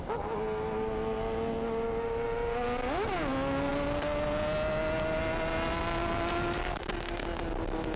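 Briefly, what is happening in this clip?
Kawasaki ZX-10R inline-four with an SC Project exhaust running under way, its note rising steadily.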